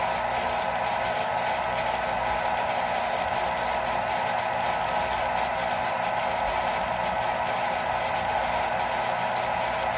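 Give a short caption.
Jet pump motor running steadily as it builds pressure in the tank, a constant hum with no clicking or chatter. The check valve that caused the clicking has been taken out of the line.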